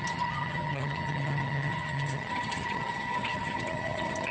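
Sliced onions starting to sizzle softly in heating oil in a frying pan for a tadka, a steady hiss with small crackles. A steady high-pitched whine runs underneath, and a low hum stops about halfway through.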